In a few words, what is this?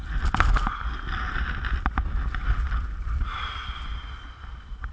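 wind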